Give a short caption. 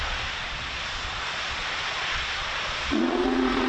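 Union Pacific Big Boy #4014 steam locomotive working across a steel truss bridge, a steady hiss and rumble of steam.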